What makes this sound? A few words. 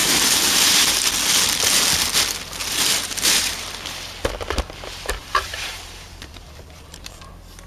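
plastic bag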